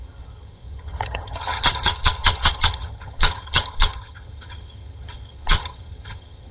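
Paintball marker firing a rapid string of about ten shots, around five a second, then a single further shot about two seconds later.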